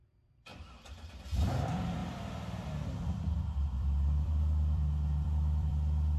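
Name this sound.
car engine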